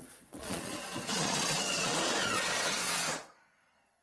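Makita cordless driver driving a screw into a shade's side rail. The motor spins up about half a second in, runs loud and steady under load for about two seconds, then stops suddenly.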